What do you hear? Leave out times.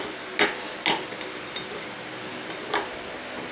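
Hand-tool work on a motorcycle.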